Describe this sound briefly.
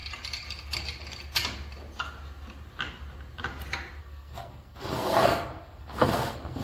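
Clicks, scrapes and knocks of metal machine parts being handled as the fence and table parts of a Felder CF 741s shaper are refitted.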